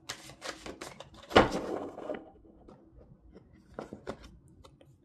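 A deck of tarot cards being shuffled by hand: a quick run of papery card flicks for about the first two seconds, then a few faint clicks.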